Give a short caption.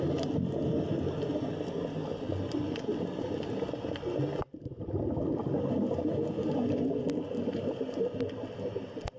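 Muffled underwater noise from a dive camera, with irregular bubbling and gurgling swells.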